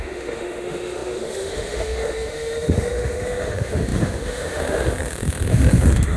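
Handling noise and soft knocks from a phone carried alongside a mountain bike being walked, with cloth rubbing the microphone. A faint steady hum runs underneath, slowly rising in pitch, and the knocks get louder toward the end.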